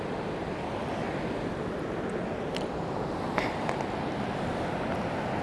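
Fast-flowing river current rushing steadily, with a couple of faint clicks about two and a half and three and a half seconds in.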